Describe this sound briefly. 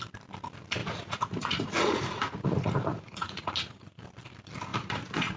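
Two people eating rice and egg curry with their hands: rice squished and mixed into curry on steel plates, with chewing and lip-smacking, as many short, irregular wet sounds.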